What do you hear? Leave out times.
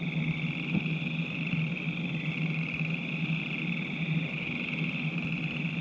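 A dense frog chorus calling without a break in a continuous high, pulsing band, over a lower steady hum.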